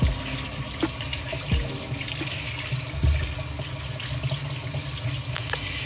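Kitchen faucet running water onto potatoes in the sink as they are rubbed and peeled under the stream, with a few light clicks and a sharper click about five and a half seconds in.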